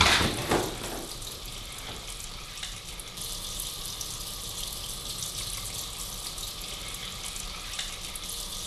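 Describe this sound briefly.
A tap runs steadily into a bathroom sink.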